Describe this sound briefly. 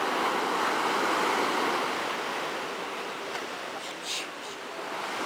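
Surf: a small wave breaking at the shoreline and washing up the sand.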